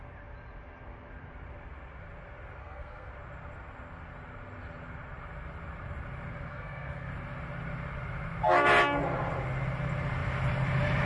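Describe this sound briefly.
Approaching Pacific National freight train led by three BL class diesel locomotives sounding short horn blasts.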